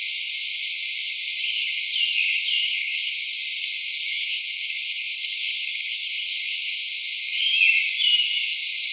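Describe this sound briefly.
Steady high hiss.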